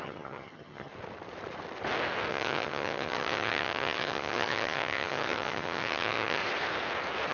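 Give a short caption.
Wind buffeting the microphone while travelling along a road.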